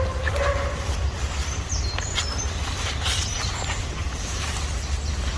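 Woodland ambience: a few short, high bird chirps about one and a half to two and a half seconds in, over a steady low rumble and scattered faint crackles.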